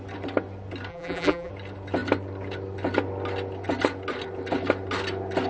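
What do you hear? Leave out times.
Hydraulic pump pressing the stuck piston out of a 2 hp Witte engine's cylinder.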